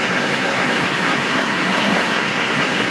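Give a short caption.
Steady driving noise from beneath a moving Chevrolet Silverado 2500HD pickup, picked up at the spinning driveshaft where it leaves the transfer case: a loud, even rush of road and wind noise with a thin whine that drifts slightly in pitch as the speed changes. No knock is heard.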